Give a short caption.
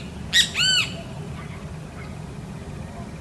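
Keel-billed toucan calling: short, loud notes that rise and fall in pitch, given in pairs.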